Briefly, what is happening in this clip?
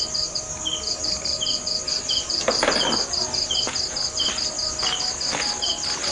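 Crickets chirping at night: a steady, fast-pulsing high trill that runs on without a break.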